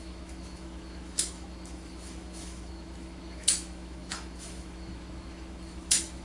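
Five short, sharp snaps, spaced a second or two apart, as new shoots are cut back from a maple bonsai; three are loud and two fainter.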